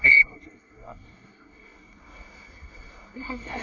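A referee's whistle gives one short, sharp blast about a quarter second in, stopping play after a tackle, likely for a penalty. Faint voices of players and onlookers follow, and a nearer voice comes in near the end.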